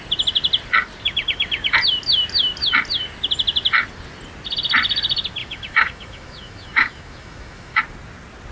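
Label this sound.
clock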